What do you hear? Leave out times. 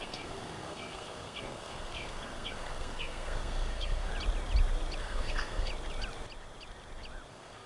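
Birds calling.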